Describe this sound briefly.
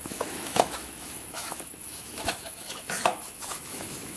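Cardboard packaging being handled and opened: light rustling and rubbing of the box flaps and inner tray, with a few sharp taps and knocks.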